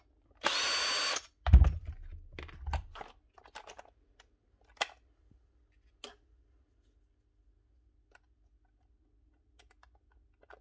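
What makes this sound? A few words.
drill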